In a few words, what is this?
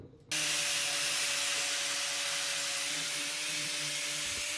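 angle grinder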